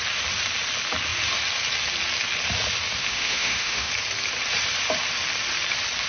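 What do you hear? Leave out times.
Stir-fry sizzling in a nonstick skillet as fried pork ribs, bell peppers, onion and pineapple chunks are tossed with a spatula.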